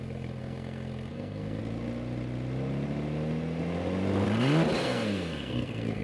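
Porsche 911 Turbo S (996) twin-turbo 3.6-litre flat-six idling through a Soul Performance near-straight-pipe exhaust, then revved once. The revs climb slowly, then sharply to a peak about four and a half seconds in, and drop quickly back to idle.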